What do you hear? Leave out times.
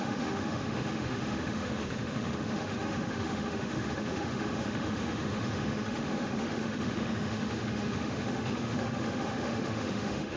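Railway motor trolley's engine running steadily as the trolley travels along the track: a loud, continuous mechanical noise.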